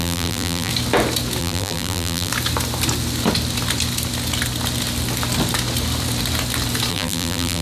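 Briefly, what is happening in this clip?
Hamburger fillings sizzling on a hot griddle, a steady hiss broken by scattered clicks and scrapes of a metal spatula.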